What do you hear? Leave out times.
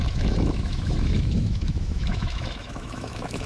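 Spring water trickling from a rock spout and splashing into a plastic bottle as it fills.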